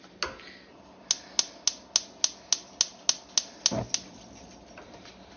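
Gas stove burner igniter clicking about three to four times a second, nine times or so, then a soft low thump as the burner lights.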